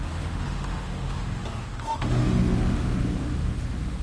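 A motor vehicle's engine running steadily in the background, growing louder for a second or so about two seconds in.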